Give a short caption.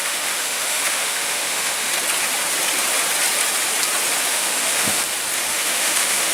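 Strong thunderstorm wind with rain.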